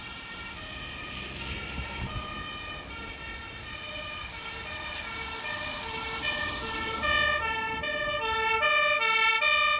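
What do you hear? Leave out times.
Dutch fire engine (MAN truck) on an emergency run with its two-tone siren alternating high and low. It grows louder as it approaches.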